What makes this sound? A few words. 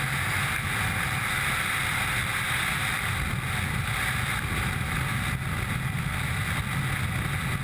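snowmobile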